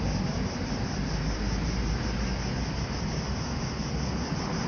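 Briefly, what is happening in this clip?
Street traffic.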